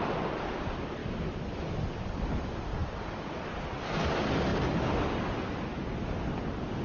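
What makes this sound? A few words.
ocean surf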